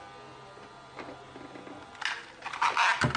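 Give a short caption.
Handling noise from fitting a resistor into a small circuit board.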